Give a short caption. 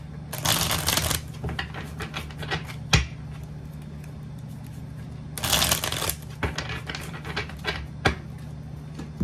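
A deck of tarot cards being shuffled by hand.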